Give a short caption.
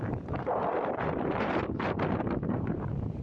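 Strong, gusty wind buffeting a phone's microphone.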